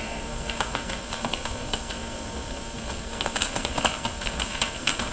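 Typing on a computer keyboard: a run of keystroke clicks, sparse at first and coming faster in the second half, over a steady low background hum.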